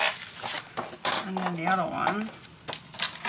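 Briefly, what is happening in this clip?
Sliding paper trimmer cutting black cardstock.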